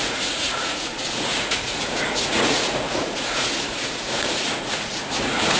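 Karate sparring: feet scuffing and moving on the floor, with a few short sharp knocks or slaps, the sharpest about four seconds in, over a steady hiss.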